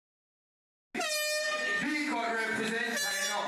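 Silence, then a sudden loud start about half a second in: a dancehall sound-system air-horn effect and a man's voice shouting over the club PA.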